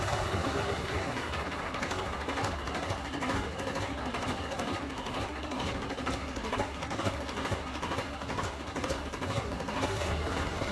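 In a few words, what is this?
tractor engine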